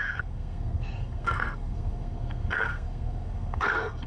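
A young boy imitating a bumblebee buzzing in his ear with his voice: four short, breathy bursts about a second apart that sound like choking, over the low rumble of a car cabin.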